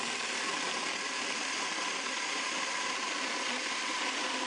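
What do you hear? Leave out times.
Yard Force battery handheld mini chainsaw running steadily under load as its chain cuts through a 3x3-inch softwood post.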